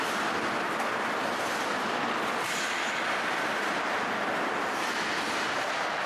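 Steady noise of an indoor ice rink during hockey play, with skates scraping the ice, and a single sharp knock from a stick or puck about two seconds in.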